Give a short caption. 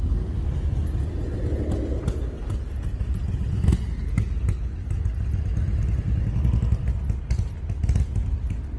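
Car engines running, a steady low rumble with occasional clicks.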